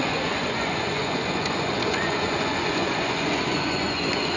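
Battery-powered Power Wheels Jeep Wrangler ride-on toy driving on asphalt: the steady rumble of its hard plastic wheels on the pavement and the hum of its gear motors.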